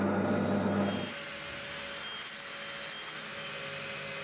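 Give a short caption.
A drill press runs with a steady motor hum while metal scrapes against the spinning work.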